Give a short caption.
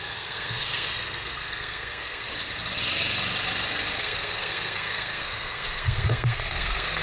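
Go-kart engines running on the starting grid.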